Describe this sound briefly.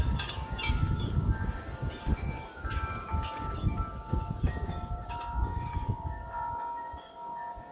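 Wind chimes ringing: several clear tones at different pitches, sounding one after another and overlapping.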